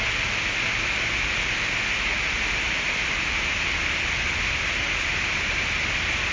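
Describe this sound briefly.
Steady, even background hiss with no distinct events standing out.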